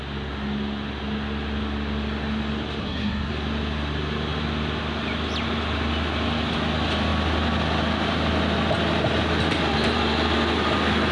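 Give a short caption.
Plasser Duomatic track-tamping machine travelling along the rails, its diesel engine humming steadily over the rumble of its wheels on the track.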